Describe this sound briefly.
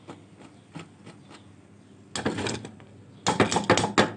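Metal wire skimmer knocking and clinking against a ceramic bowl as fried fritters are tipped into it, in scattered clusters.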